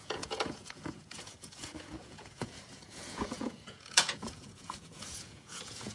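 Hand-turning of the loosened oil filter adapter bolt on a Jeep 4.0 engine: scattered small clicks, scrapes and rustles of metal parts and gloved fingers, with one sharper click about three and a half seconds in.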